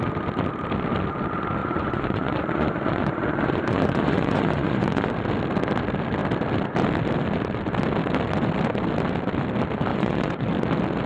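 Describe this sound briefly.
Motorcycle cruising at highway speed: steady engine and road noise heavily mixed with wind rushing over the microphone of a camera riding on the bike.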